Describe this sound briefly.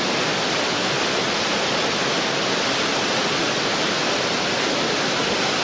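Whitewater river rapids rushing: a steady, even wash of water noise with no break.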